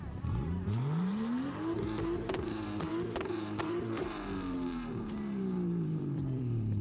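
Mk4 Toyota Supra's engine revved once: it climbs quickly to high revs, holds there for about two seconds with a few sharp cracks, then drops back slowly toward idle.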